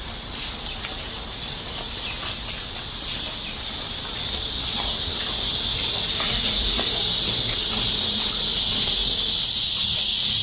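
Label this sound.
cicadas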